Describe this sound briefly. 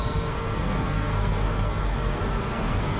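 Steady vehicle noise with a low engine hum and no speech.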